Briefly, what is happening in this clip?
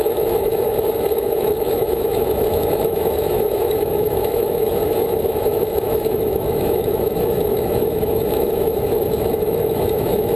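Steady rush of wind and tyre noise from a road bike riding on asphalt, picked up by a camera mounted on the aerobars.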